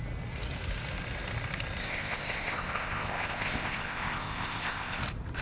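Razor blade scraping out a tight hole in a plastic dash bezel to enlarge it: a continuous scratchy scraping with faint squeaks for about five seconds, then a few short scrapes near the end.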